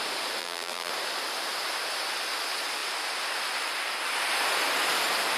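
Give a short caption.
Surf breaking and washing up a sandy beach, the rush of water swelling with each breaker.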